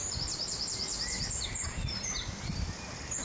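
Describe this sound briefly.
Small songbirds singing and chirping.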